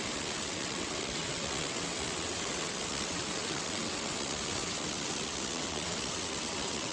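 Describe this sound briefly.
Shallow creek water running over shale ledges and loose stones.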